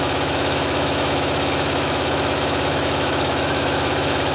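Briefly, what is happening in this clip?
Janome electric sewing machine stitching bias-tape trim onto a cuff, running in bursts at a steady speed.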